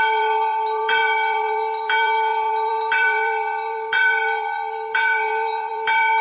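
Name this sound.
temple bell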